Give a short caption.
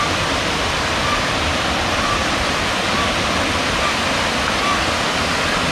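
Waterfall on a forest creek: a steady, unbroken rush of falling water.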